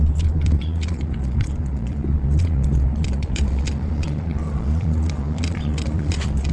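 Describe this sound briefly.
Stray cats crunching dry cat food: a run of quick, irregular crunching clicks.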